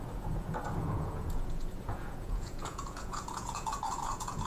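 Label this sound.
dice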